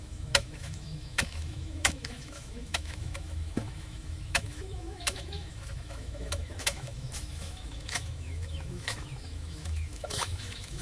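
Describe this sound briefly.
Machete cutting and chopping a banana corm on a wooden block.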